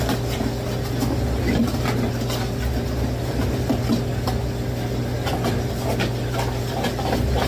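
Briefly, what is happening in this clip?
A spoon stirring a thick mozzarella, egg and cream mixture in a plastic container, making irregular clicks and scrapes against the plastic, over a steady low hum.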